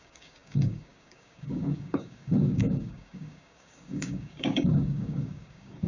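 Hands working copper jewelry wire with pliers: irregular soft knocks and rustles, with a few sharp metallic clicks about two and a half and four and a half seconds in.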